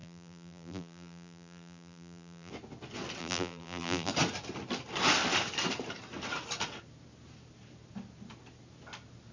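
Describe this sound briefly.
Toy train-set pieces clattering, knocking and scraping as they are handled and set up to build the engine sheds, in several irregular bursts.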